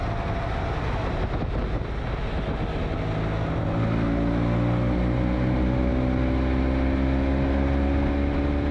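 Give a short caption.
BMW F800GS parallel-twin motorcycle engine, fitted with an aftermarket exhaust, pulling under way.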